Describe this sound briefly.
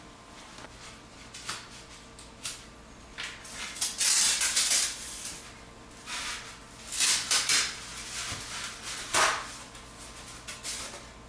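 Foam-board sheets being handled on a benchtop CNC bed.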